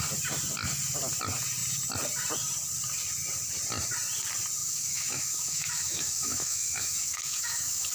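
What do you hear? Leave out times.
A native black sow and her piglets grunting.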